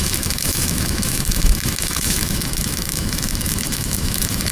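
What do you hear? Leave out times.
Outdoor bonfire crackling.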